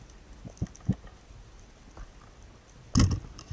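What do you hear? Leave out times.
Underwater sound through a camera housing.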